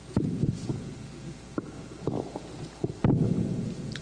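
Several irregular low thumps and knocks picked up by a table microphone, the loudest one near the end.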